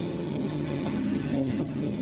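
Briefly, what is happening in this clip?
BMW S1000RR inline-four engine accelerating with wind rushing over the microphone.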